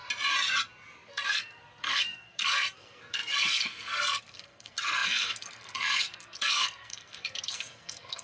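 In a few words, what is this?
spatula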